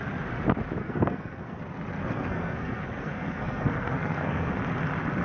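Road noise inside a moving car on an unpaved road: a steady rumble of tyres, with two thumps about half a second in, half a second apart.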